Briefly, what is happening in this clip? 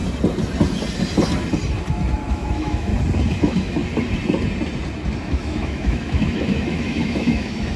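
Train running along the track, its wheels clattering rapidly over the rails, with a faint high squeal from the wheels coming and going.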